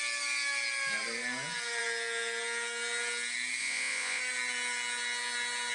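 Dremel rotary tool whining steadily as a 2 mm bit drills a pilot hole into a wooden rifle stock. The pitch dips and recovers briefly about half a second in as the bit loads in the wood.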